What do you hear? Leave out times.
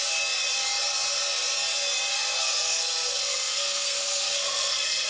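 Handheld angle grinder grinding on quarter-inch steel U-channel, a steady high whine over a coarse grinding hiss.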